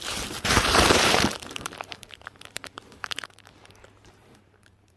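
Crinkling and rustling as a puppy roots through a fabric snuffle mat lying on cardboard: a loud rustle about a second in, then scattered crackles and taps that grow fainter and die away.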